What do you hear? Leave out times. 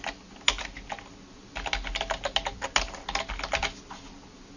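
Typing on a computer keyboard.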